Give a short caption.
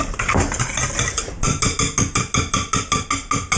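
Wire balloon whisk beating softened butter and egg in a glass bowl, the wires clicking and scraping against the glass.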